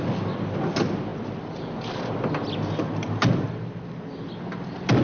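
Two car doors of a Volkswagen Beetle slammed shut, one after the other about one and a half seconds apart.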